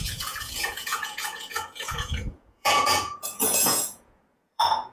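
Metal spoon stirring and clinking inside a small steel tumbler while lemon water is mixed: a quick run of rattling clinks, then after a short pause a few louder, ringing clanks of steel utensils, with one more near the end.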